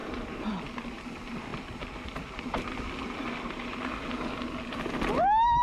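Mountain bike rolling fast down a dirt singletrack: a steady rush of tyres on dirt and wind noise, with a few small knocks. A little over five seconds in, a loud high squeal rises in pitch and then holds steady; it is the loudest sound here.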